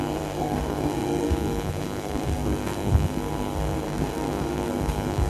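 Steady electrical mains hum with a stack of buzzing overtones, with a couple of faint clicks.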